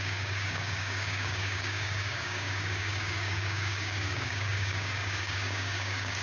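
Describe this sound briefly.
Raw chicken pieces frying in oil with onion and ginger-garlic paste in a nonstick pan, a steady sizzle.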